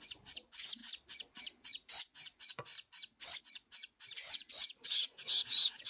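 Gouldian finch nestlings begging for food: a fast, unbroken series of shrill, high-pitched squeaks, about six a second, from a hungry brood.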